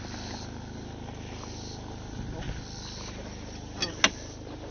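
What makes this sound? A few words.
camper bed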